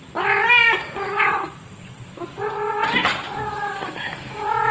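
A domestic cat in heat yowling: about five drawn-out, rising-then-falling calls one after another.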